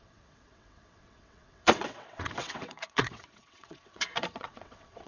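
A single shot from an AR-15 rifle in .223 with an 18-inch barrel, sharp and loud, about two seconds in. The gel block and wooden frame boards it hits are knocked down, clattering and knocking for the next few seconds.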